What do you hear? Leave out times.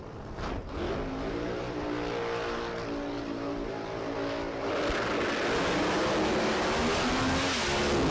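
Supercharged methanol-burning V8 of a Top Alcohol Funny Car revving in several short bursts with rising pitch.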